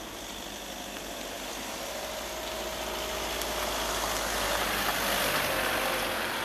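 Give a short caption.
A Škoda Octavia estate car approaching and driving past.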